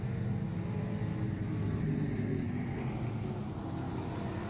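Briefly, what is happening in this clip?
Street stock race cars' engines running as the pack laps a dirt oval, over a steady low hum, with rising and falling engine pitch now and then.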